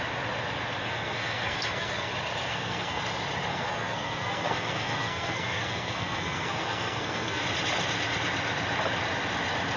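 GE C40-8 and C40-8W diesel locomotives idling while their freight train stands stopped: a steady low rumble, with a few faint clicks.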